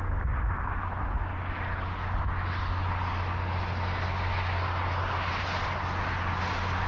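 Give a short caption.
Interstate highway traffic.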